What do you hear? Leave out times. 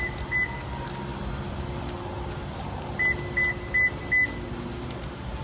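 Supercharged S65 V8 of a BMW E92 M3 idling steadily through its Innotech Performance exhaust, a low, even rumble.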